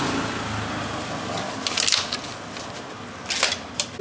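Busy street-stall background noise with a low engine-like hum that fades in the first second, followed by two brief sharp handling noises, about two seconds in and again near the end.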